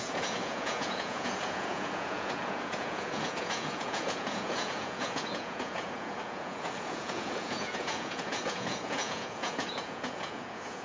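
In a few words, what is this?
passenger train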